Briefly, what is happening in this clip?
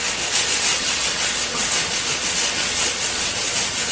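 A brush scrubbed hard back and forth over fresh stick welds on steel brake rotors, cleaning off the slag and spatter after welding. It comes as long runs of rapid brushing strokes, broken by several short pauses.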